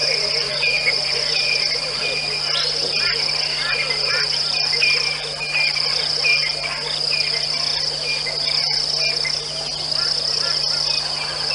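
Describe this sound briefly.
Night insect chorus: a steady, evenly pulsing high trill, with many small chirping calls lower down and a faint steady low hum underneath.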